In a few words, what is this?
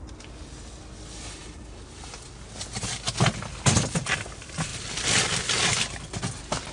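slingshot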